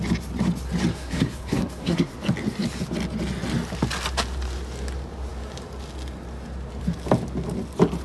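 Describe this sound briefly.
Hand screwdriver turning screws into a car's plastic bumper cover.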